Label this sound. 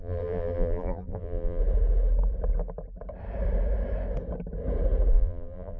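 snorkel breathing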